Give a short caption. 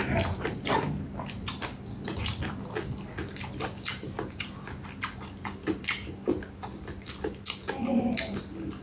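Close-miked chewing of rice and spinach eaten by hand, with crunching of crispy fried salted fish (gereh eyek) and many small wet mouth clicks.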